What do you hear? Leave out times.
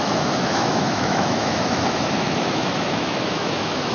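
Sea surf: small waves breaking and washing up over flat wet sand. It makes a continuous rushing that swells and eases slowly.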